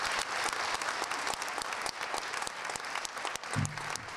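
Audience applauding: a dense, steady patter of many hands clapping, with a brief low hum close to the microphone near the end.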